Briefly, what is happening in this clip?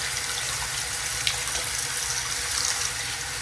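Water running from a bathroom sink faucet, a steady splashing hiss as hands are washed under it.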